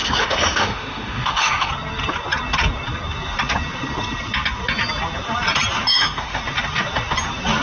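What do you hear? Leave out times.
Pneumatic impact wrench hammering in bursts on the front lower control arm bolts, with clinks of metal tools.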